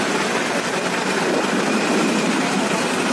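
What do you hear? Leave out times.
Bus engine running and road noise heard from inside a moving bus.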